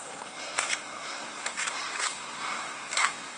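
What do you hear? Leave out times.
Metal spoon scraping seeds and stringy pulp out of a halved pumpkin: a run of irregular scrapes and clicks against the flesh and rind.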